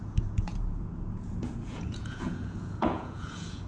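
Hands handling a watch presentation box on a wooden tabletop: two low thumps less than a second in, then a sharp knock about three seconds in.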